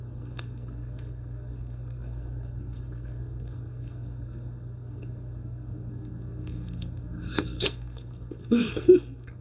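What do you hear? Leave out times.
Bubble gum being chewed by a denture wearer: faint wet mouth clicks and smacks.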